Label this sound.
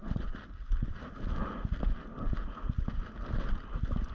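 footsteps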